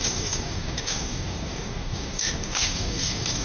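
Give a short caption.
Hand pruning shears cutting thin Japanese maple twigs.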